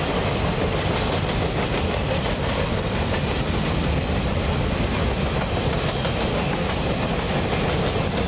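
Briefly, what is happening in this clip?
Empty sugarcane cars of a U.S. Sugar freight train rolling steadily past, their steel wheels running over the rails.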